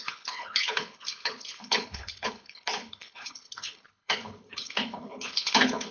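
Egg-coated chicken cutlets shallow-frying in hot oil, sizzling with irregular crackling and spitting as a steel spoon ladles the hot oil over their tops.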